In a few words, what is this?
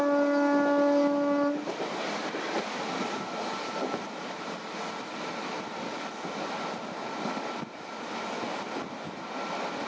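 train horn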